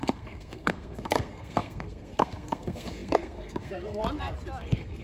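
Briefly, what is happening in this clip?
Paddleball rally: a hard rubber ball being struck by paddles and smacking off the concrete wall in quick, irregular knocks, with players' shoes scuffing on the court.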